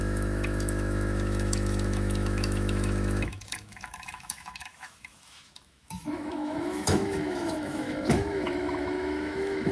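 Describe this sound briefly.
Miele CVA 620 built-in coffee machine brewing.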